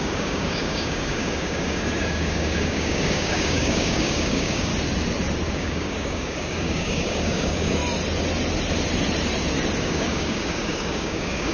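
Heavy sea surf breaking and washing over concrete breakwater blocks: a continuous, steady rush of waves with gentle rises and falls in loudness.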